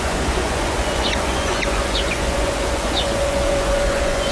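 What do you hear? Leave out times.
Red-footed falcon chicks giving short, high-pitched begging calls in quick clusters while being fed, over a steady low rumble.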